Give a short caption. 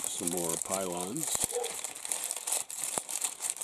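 Clear plastic bag crinkling steadily as hands handle it and pull it open around grey plastic model-kit sprues.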